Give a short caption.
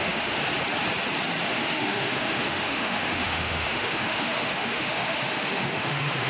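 Heavy downpour of rain with slow traffic of cars and motorcycles driving through floodwater on the road: a steady dense hiss of rain and splashing tyres, with passing engines coming and going underneath.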